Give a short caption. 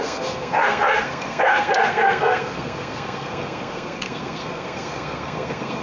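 A dog barking.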